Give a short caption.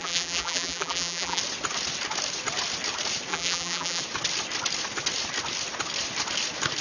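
Noda stationary petroleum engine running steadily, with a rapid, even mechanical clicking from its running gear.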